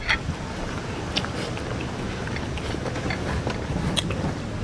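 Eating by hand: chewing, with scattered small clicks and smacks as chicken feet and rice are picked up and eaten.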